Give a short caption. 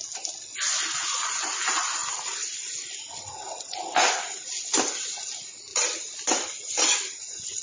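Okra and beaten egg sizzling in oil in a frying pan, with a metal spatula scraping and knocking against the pan as the mixture is stirred and turned.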